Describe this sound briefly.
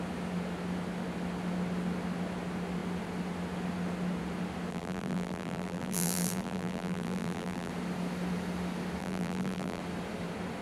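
JR EF64 electric locomotive standing with its blowers running: a loud, steady rush of air over a low hum.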